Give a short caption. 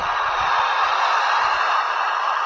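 Hiss from an FM handheld radio's receiver, a Kenwood TH-D72A on a whip antenna listening to the SO-50 satellite's downlink, with faint wavering signals buried in the noise.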